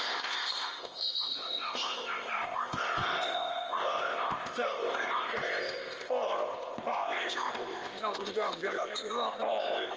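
Basketball sneakers squeaking again and again on a hardwood gym floor as players cut and change direction, with a basketball being dribbled.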